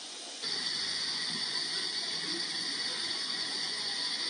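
Somerset & Dorset Railway 7F 2-8-0 steam locomotive standing with steam hissing steadily, a high-pitched hiss that gets suddenly louder about half a second in.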